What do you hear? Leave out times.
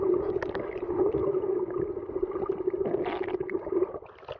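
A boat's engine droning steadily, heard underwater.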